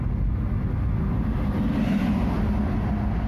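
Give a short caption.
Steady road and engine noise inside a car's cabin at highway speed.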